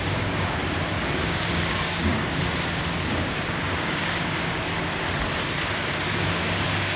Sao Martinho de Sardoura, Portugal - São Martinho de Sardoura, Portugal
São Martinho de Sardoura, Portugal Mapa Sonoro do Rio Douro Douro River Sound Map
17 February 2014